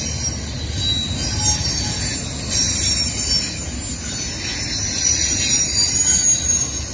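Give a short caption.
Double-stack container well cars of a long freight train rolling past.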